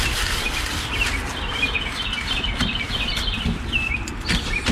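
Wild birds chirping in the background over a low steady rumble, with a few sharp clicks near the end.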